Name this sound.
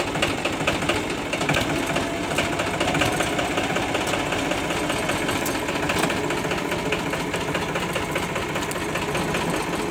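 tractor engine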